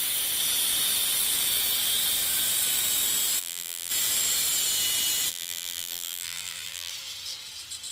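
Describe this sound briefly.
Angle grinder with a thin cutting disc cutting into steel clamped in a bench vise, very loud and shrill. It makes two long cuts with a brief stop in between.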